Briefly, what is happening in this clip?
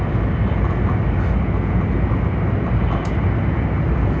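Cabin noise inside a Taiwan High Speed Rail 700T train running between stations: a steady, even rumble and rush from the running gear and air, with a faint high whine.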